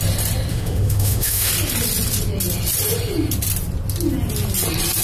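Wooden rolling pin pressed and rolled over soft chocolate biscuit dough on aluminium foil, the foil crinkling and rustling several times as the pin moves.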